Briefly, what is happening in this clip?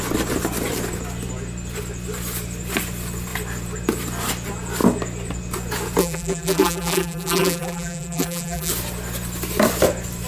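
A cardboard case being opened and the shrink-wrapped hobby boxes inside lifted out and set down: scattered knocks, clicks and rustles of cardboard and plastic.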